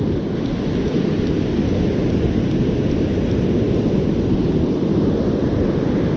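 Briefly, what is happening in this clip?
Steady low rumble of wind buffeting the microphone, over the wash of surf breaking on the beach.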